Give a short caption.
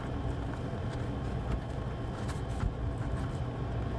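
Steady whir of a running fan with a low hum underneath, and a few faint clicks of a knife against a paper plate.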